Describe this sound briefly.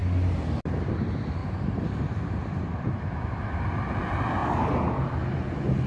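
Diesel engine of a heavy truck loaded with bricks pulling away and accelerating.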